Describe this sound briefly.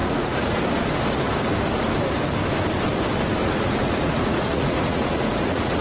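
Shelled maize pouring in a steady rushing hiss from a side-tipping trailer into a receiving hopper, with a low engine hum underneath.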